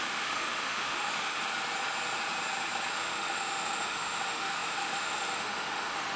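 Cuisinart Elemental 11-cup food processor running steadily, its chopping blade grinding finely chopped peanuts as they begin turning into peanut butter.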